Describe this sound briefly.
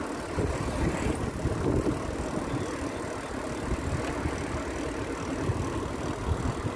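Wind buffeting the microphone of a camera moving along on a bicycle, mixed with the rumble of tyres rolling on an asphalt path, rising and falling in gusts.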